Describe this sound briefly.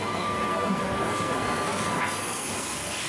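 Multivac R330 thermoforming packaging line running.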